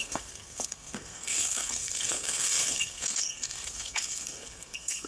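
Rustling and scattered snaps of dry leaf litter and twigs being trodden through.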